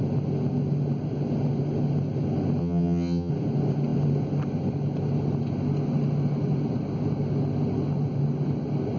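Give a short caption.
Steady cabin noise inside a jet airliner taxiing: an even, low mechanical hum with a few steady droning tones.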